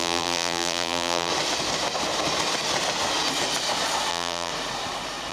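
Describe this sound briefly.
Express passenger coaches passing at speed, a loud rush of wheels running over the rails.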